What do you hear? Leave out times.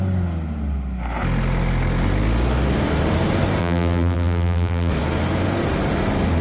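Case SR160 skid steer loader's diesel engine running while the machine moves.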